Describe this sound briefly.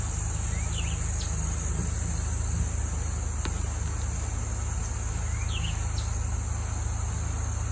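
A steady high-pitched chorus of insects over the low, even rumble of a pickup truck driving slowly along a wooded trail.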